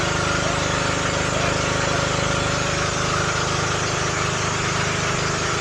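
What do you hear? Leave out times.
Outrigger boat's engine running steadily, heard from on board.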